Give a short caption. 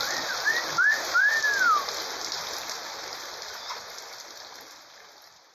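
Steady rain falling on a roof and garden, with lots of fine dripping and splashing.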